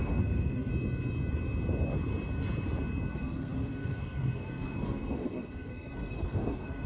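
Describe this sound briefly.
Double-stack intermodal freight cars rolling past at a grade crossing: a steady loud rumble of wheels on rail with occasional clanks. A continuous high-pitched wheel squeal runs over it.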